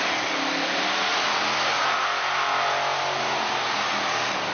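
Modified pulling tractor's engine revving up and running at full power as it launches down the track, dragging the weight-transfer sled. The engine's pitch climbs in the first couple of seconds, then holds loud and steady.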